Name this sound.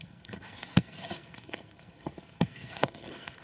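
ladle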